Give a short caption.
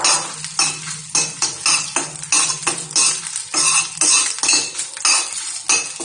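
Tempering of mustard seeds, cumin, urad and chana dal, curry leaves and chilies sizzling in oil in a stainless steel pan while a metal spoon stirs it, with frequent sharp clicks and scrapes of metal on the pan.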